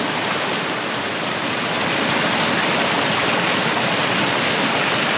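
Steady, loud rush of running water, like a creek or waterfall, filling the whole sound with no breaks.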